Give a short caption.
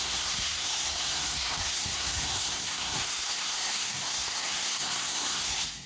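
A robotic MIG welding arc laying a weld on a steel frame, sizzling steadily.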